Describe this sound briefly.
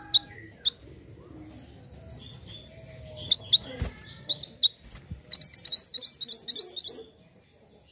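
Mantenan gunung songbird calling.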